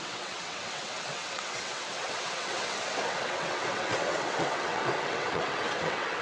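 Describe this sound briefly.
ÖBB class 2070 diesel-hydraulic shunting locomotive running light past, growing louder as it approaches and passes.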